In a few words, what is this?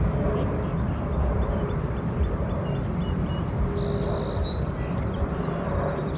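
outdoor ambience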